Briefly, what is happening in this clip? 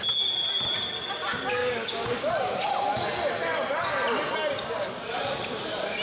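Basketball game sounds in an echoing gymnasium: a ball bouncing on the hardwood floor amid players' and spectators' voices calling out.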